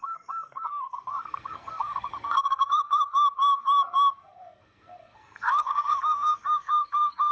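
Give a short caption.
Zebra dove (perkutut) singing.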